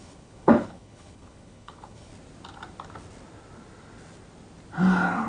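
A quiet room with one short, sharp sound about half a second in, a few faint computer-mouse clicks in the middle, and a man's brief murmured voice near the end.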